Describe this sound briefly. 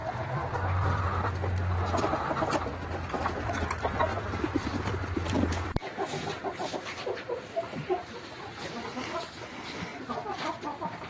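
Chickens clucking quietly, with scattered light rustles and ticks.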